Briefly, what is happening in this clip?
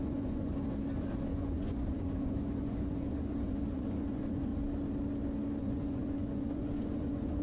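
Volvo B7TL double-decker bus's engine cooling fan running at a steady pitch, a hoover-like whine, over the bus's engine and road rumble as heard inside the passenger saloon.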